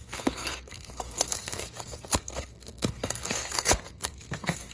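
Yellow padded bubble mailer being torn open by hand: irregular paper tearing and crinkling with sharp crackles, the loudest snap about four seconds in.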